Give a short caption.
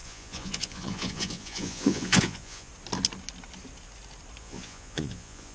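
Scattered sharp knocks and clicks of a caught bass and fishing gear being handled against the floor of a canoe, with light rubbing between them.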